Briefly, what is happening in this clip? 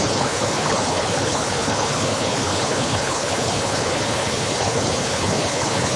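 Waterfall rushing.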